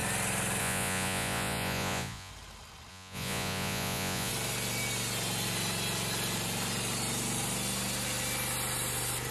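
Norwood LumberPro portable band sawmill running steadily while its blade cuts a slab off a white oak log. The sound drops away suddenly for about a second, around two and a half seconds in, then comes back.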